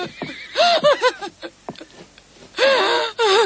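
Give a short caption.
A person's voice sobbing and gasping in short, high, broken cries.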